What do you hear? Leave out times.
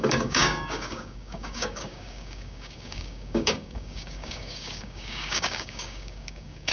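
Irregular clicks, knocks and rustles of hand tools and sheet-metal parts being handled as an old Rheem gas furnace is taken apart.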